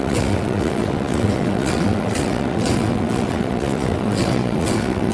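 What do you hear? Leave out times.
Ship's engine-room machinery running: a loud, steady drone with a constant hum.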